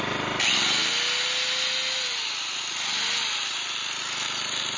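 Ryobi RYi2000 inverter generator taking on a load: about half a second in a sudden, louder rush of noise starts, and the engine's pitch climbs, dips and climbs again as it bumps itself up a little to carry the load.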